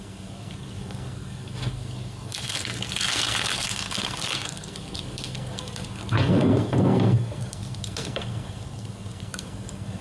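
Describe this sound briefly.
Plastic wrapping crinkling as the monitor's bagged stand is handled.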